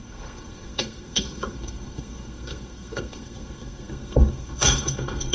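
Scattered light clicks and taps of a screwdriver working on a car alternator's rear housing as small plastic and metal parts are pried loose. About four and a half seconds in comes one sharp clack, followed by a short rattle of loose parts.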